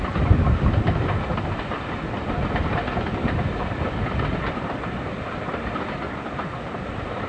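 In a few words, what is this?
steam train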